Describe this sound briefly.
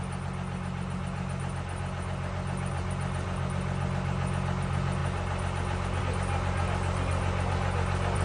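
First-gen Dodge truck's diesel engine idling.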